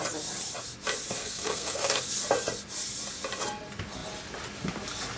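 Oil being rubbed over the inside of a multicooker's cooking bowl: a rustling, rubbing noise in repeated strokes, which gets quieter about four seconds in.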